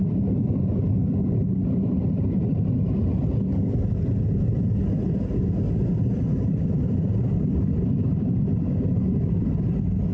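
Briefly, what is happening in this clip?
Steady jet engine and airflow noise heard inside an airliner cabin during the descent to landing.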